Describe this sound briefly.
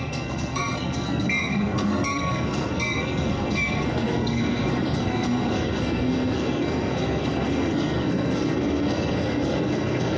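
Metra commuter train of bilevel passenger cars rolling past, its wheels rumbling and clacking on the rails.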